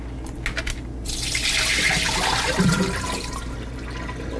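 Salt water being poured out of a glass bowl of cut Thai eggplants into a sink: the salt soak is drained off while the eggplants are held back by hand. A couple of small clicks come about half a second in, then the pour splashes from about a second in and dies away before the end.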